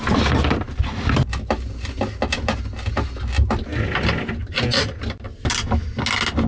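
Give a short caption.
Hand-tool work on wood.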